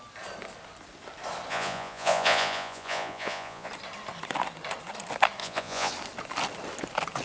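Horses' hooves walking on a dirt and gravel track: irregular clopping steps with some scuffing, picking up about one and a half seconds in after a quieter start.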